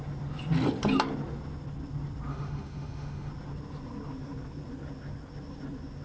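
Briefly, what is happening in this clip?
A diesel semi-truck engine idling with a steady low hum.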